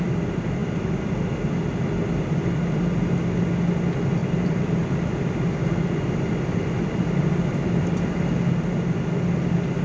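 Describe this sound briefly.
Jet airliner's engines and airflow heard from inside the passenger cabin: a steady, even drone with a strong low hum.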